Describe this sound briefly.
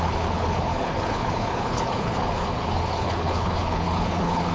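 Car driving, heard from inside the cabin: a steady low engine and road hum with a faint steady high tone.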